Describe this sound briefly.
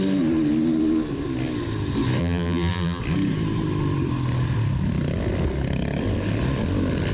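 Onboard sound of a motocross dirt bike's engine under hard riding, its pitch rising and falling again and again with the throttle.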